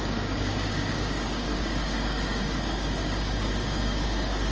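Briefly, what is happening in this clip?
Automatic polishing machine for copper cups running: electric motors and spinning polishing wheels giving a steady mechanical hum and whir.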